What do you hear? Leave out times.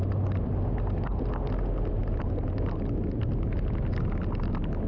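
Heavy rainstorm with strong wind: a steady rumble of wind buffeting the microphone under a dense, irregular patter of raindrops striking.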